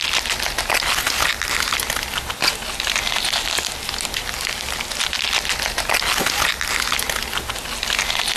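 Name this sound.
marker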